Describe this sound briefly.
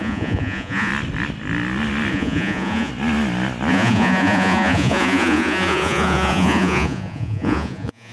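Enduro dirt bike engines revving hard and unevenly on a steep hill climb, the pitch rising and falling with the throttle.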